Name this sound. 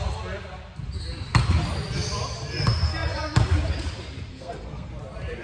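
basketball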